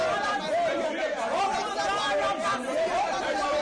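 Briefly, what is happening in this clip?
A man and a woman praying aloud at the same time, loud and unbroken, their voices overlapping.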